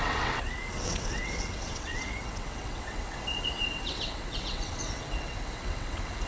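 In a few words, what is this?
bird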